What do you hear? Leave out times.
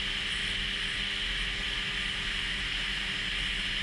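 Snowmobile engine under way.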